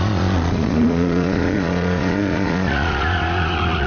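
A big-tire Chevy Nova drag car's engine running, its pitch climbing as it revs about a second in and then holding. About three seconds in, it cuts abruptly to a Fox-body Mustang drag car's engine, with a higher wavering note over it.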